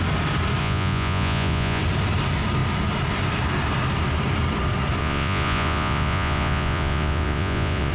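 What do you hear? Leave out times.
The CRJ-900's two rear-mounted General Electric CF34 turbofans running at high power for takeoff: a loud, steady jet roar with a thin whine held at one pitch, as the jet starts its takeoff roll on a wet runway.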